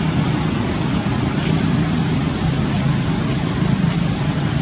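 Steady low background rumble with a faint continuous hum and a few faint ticks.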